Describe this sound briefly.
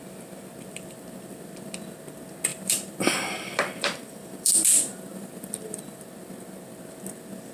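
Eating a lobster meal: several short, sharp clicks and smacks of mouth and food sounds, spaced out, with quiet in between.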